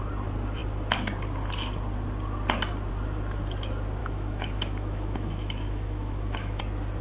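Pump dispenser of a shampoo bottle pressed several times, giving soft clicks and squirts as shampoo goes into a bowl of hair mask.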